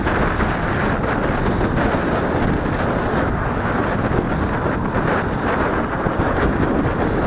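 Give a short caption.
Steady, loud wind rush over the microphone of a camera on a moving bicycle, with road noise mixed in.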